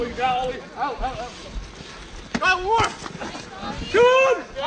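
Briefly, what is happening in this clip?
Shouting voices of rugby players and spectators during open play.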